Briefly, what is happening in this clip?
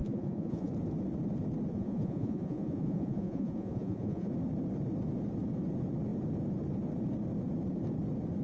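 Cabin noise inside an Airbus A330-300 as it taxis: a steady low rumble from its General Electric CF6 turbofans and the rolling airframe, unchanging throughout.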